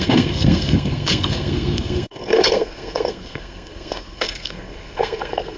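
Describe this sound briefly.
Scattered light knocks and clicks from kitchenware being handled.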